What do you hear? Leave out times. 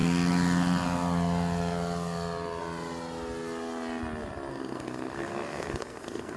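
Big Hots RC plane's 55cc two-stroke gas engine in flight.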